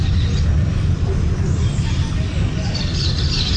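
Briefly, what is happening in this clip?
Outdoor pondside ambience: birds calling on and off over a steady low rumble.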